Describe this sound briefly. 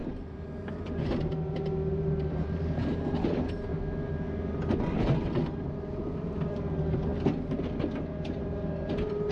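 Takeuchi TB260 mini excavator digging a trench in rocky soil. Its diesel engine runs steadily under a held whine, with frequent sharp clanks and scrapes as the bucket strikes and drags through rock.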